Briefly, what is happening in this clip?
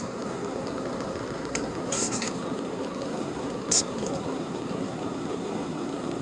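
Steady low background hum with a few brief, high-pitched ticks.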